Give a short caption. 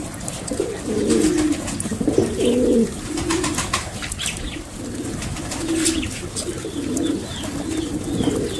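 Flock of domestic pigeons cooing over and over in low, repeated notes.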